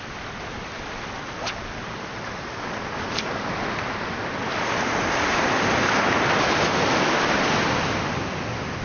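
Ocean surf washing up a sandy beach: a steady rush of breaking waves that swells to its loudest past the middle and then eases off. Two light ticks come early on the way.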